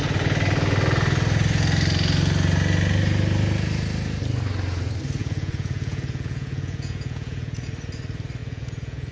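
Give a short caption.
A motor vehicle engine running nearby with a steady low hum.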